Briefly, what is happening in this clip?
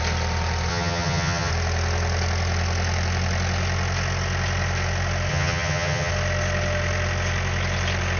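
Skid steer engine running steadily while the loader lifts a load on its pallet forks.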